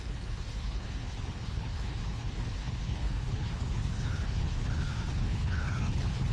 The nightingale's perspective, The Wet Triangle, Brehmestraße, Berlin, Germany - Windy afternoon, soft poplar leaves and a very heavy train
The lazy end of the afternoon, warmish and breezy. A single sparrow chirps, there a snatches of lesser whitethroat and blackcap, but most birds are quiet. A very heavy train passes.
2 June 2022, ~15:00